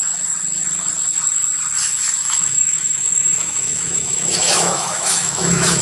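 Steady high-pitched insect drone in forest, with a few short, sharp noises about one and a half seconds in and again around four and a half to five and a half seconds in.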